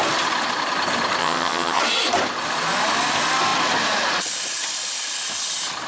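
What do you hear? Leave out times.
WhiteGMC automated side-loader garbage truck with an Amrep body working a curbside pickup. Its diesel engine revs up and down as the arm grabs, lifts and dumps a cart, with a few sharp knocks of the cart being emptied and bursts of air-brake hiss.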